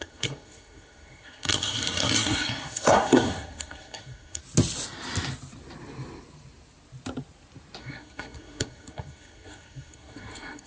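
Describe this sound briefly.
Paper rustling and scraping as planner stickers are handled, peeled and pressed onto a planner page, in three short spells.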